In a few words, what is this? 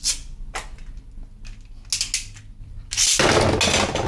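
spinning top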